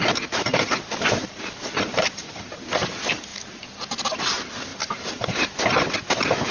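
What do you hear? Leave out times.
Socket wrench working a tight bolt loose on an anti-roll bar bushing clamp: scattered, irregular small clicks and metal taps, with nothing steady underneath.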